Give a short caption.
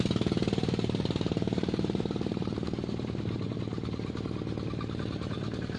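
Single-cylinder diesel engine of a công nông farm cart running with a fast, hard pounding beat as it hauls a load of rice sacks.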